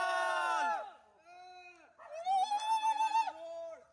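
Men giving long, held shouts: a loud cry at the start that drops in pitch as it ends, and a second, wavering cry a couple of seconds later.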